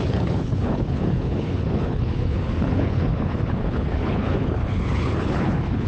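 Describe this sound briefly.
Wind buffeting the microphone of a moving motor scooter, a loud steady rush over the scooter's engine and road noise.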